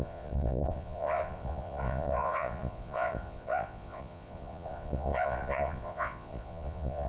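Two dogs, a Keeshond and a Boston Terrier, play-fighting, with a string of short, faint barks in clusters, the loudest pair about two-thirds of the way through.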